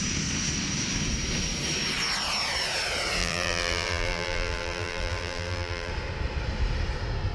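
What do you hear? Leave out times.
Electric ducted-fan model Viper Jet taking off and flying.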